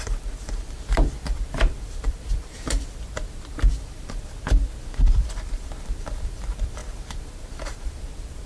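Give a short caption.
Trading cards being flipped through and set down one at a time, making light, irregular clicks and taps.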